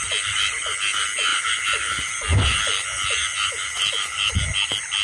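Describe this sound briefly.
A dense chorus of many frogs calling together, a steady pulsing drone. A few louder thumps and rustles sound close by.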